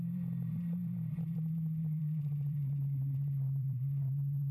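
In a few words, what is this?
motorcycle engine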